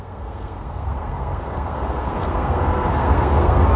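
A low, steady rushing rumble that grows gradually louder.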